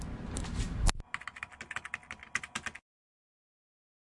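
A low rumble of room noise, then a sharp click about a second in, followed by a rapid run of light, typing-like clicks for about two seconds that cuts off abruptly.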